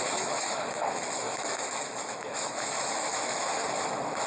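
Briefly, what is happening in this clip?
Airport people-mover train running through a tunnel, heard from inside the car.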